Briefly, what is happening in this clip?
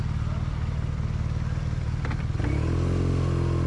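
2014 BMW R nineT's boxer twin engine idling steadily.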